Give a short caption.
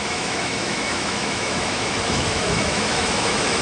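A steady rushing noise of moving air, even throughout with no distinct events.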